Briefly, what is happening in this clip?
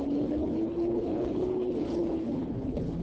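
Automated side-loader garbage truck running with a steady low rumble.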